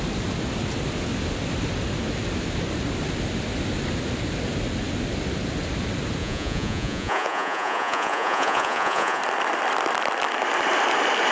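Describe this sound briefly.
Muddy floodwater rushing and churning, heard in several shots that change abruptly.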